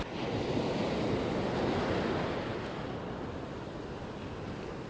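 Ocean surf washing onto the beach, with wind rumbling on the microphone; the wash swells about a second or two in and then slowly eases.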